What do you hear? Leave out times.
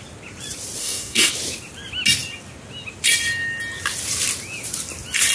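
Machete chopping through dry brush and branches.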